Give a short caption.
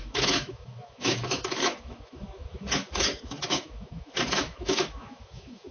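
Small magnetic balls clicking and snapping against one another as they are pressed and rolled into rows, in irregular clicks and short rattles.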